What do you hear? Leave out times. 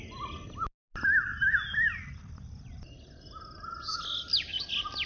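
Birds chirping and calling in short repeated phrases over a steady high hiss and low outdoor background noise.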